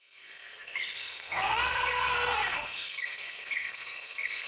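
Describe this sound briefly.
Jungle-style ambience fading in.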